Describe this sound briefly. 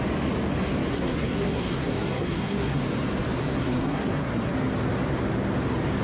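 C-130 Hercules four-engine turboprops running as the aircraft taxi in line, a loud, steady propeller drone that does not let up.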